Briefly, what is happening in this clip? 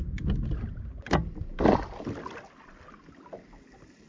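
Wind on the microphone and water lapping against an aluminum bass boat's hull.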